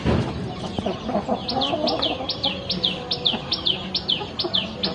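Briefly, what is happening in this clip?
A flock of chickens, roosters among them, clucking and calling.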